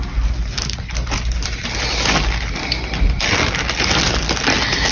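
Clear zip-top plastic bag crinkling as hands work it open, with a sharper burst of crackling about three and a half seconds in.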